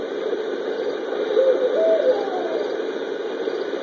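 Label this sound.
owl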